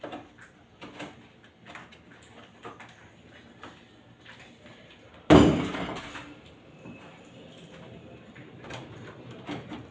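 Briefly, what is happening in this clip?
Scattered small clicks and knocks of hands and tools working at an air conditioner's drain line.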